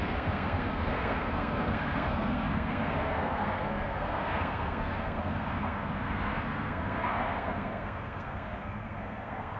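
Airbus A350-1000's Rolls-Royce Trent XWB-97 turbofans run up to takeoff thrust as the jet turns onto the runway and begins its takeoff roll. The sound is loud and steady, then fades from about eight seconds in as the aircraft moves away.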